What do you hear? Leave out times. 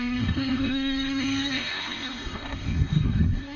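Electric RC plane's brushless outrunner motor (Turnigy 3542 1250Kv) driving a 12x6 propeller in flight, a steady drone with a slight shift in pitch.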